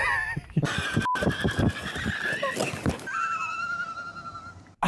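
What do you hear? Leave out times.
A person's high-pitched, wheezing, squealing laughter, in a string of short bursts with several abrupt edits between them.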